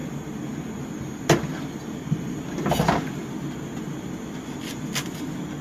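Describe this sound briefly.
Kitchen handling knocks while bananas are sliced with a knife.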